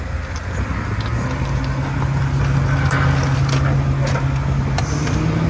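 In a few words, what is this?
vehicle engine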